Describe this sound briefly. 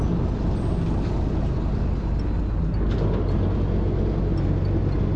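Fishing boat's engine running steadily, a constant low hum under a wash of wind and water noise.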